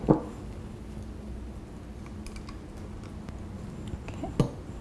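A metal disher scoop clicking and tapping against a glass bowl while scooping cooked brown rice. There are a few light clicks: two sharper ones right at the start, then fainter ones over the last couple of seconds.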